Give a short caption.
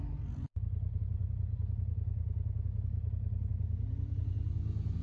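Polaris ATV and Polaris General side-by-side engines revving up and down again and again as the machines spin and slide through loose sand.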